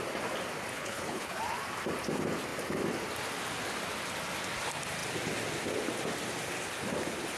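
Distant New Year fireworks going off: irregular booms and pops with rumbling tails, loudest at the start and near the end, over steady rain falling on surfaces. There is one short rising whistle about one and a half seconds in.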